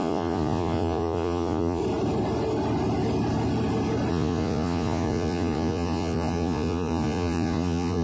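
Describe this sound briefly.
Steady, loud din of a ship's engine room: a large marine diesel engine running at constant speed, with a steady hum over a low drone.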